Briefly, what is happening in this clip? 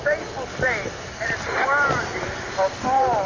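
Indistinct, low voices that cannot be made out, over a steady faint hiss.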